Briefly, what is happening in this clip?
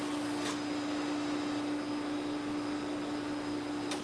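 Steady machinery noise of an automated polyurethane pouring line: a continuous hum with one strong steady low note under a hiss.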